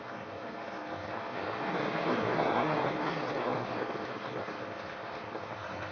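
Sea waves washing against shoreline rocks: a rush of water that swells about one and a half seconds in and slowly eases off.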